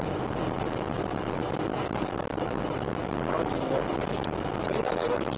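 Steady road and engine noise inside a car's cabin while driving along a rough, patched asphalt road.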